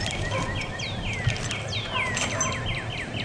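A songbird singing: a rapid string of short, repeated chirps, about six a second, broken by a few longer downward-sliding whistles, with a few light clicks from tools alongside.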